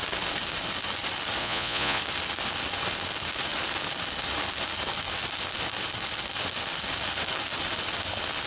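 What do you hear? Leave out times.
A 36-inch gold wire sparkler burning: a steady hiss dotted with many small, sharp crackles as it throws sparks.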